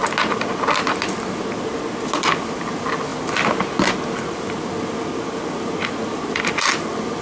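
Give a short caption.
Scattered light clicks and rustles of a strung bead necklace and its thread being handled while knots are tied.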